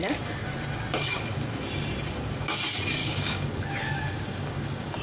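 A ladle stirring and scooping thick tomato ketchup in a steel pot, with two short scrapes or clinks against the pot, the second about three seconds in and the louder of the two, over a steady low hum.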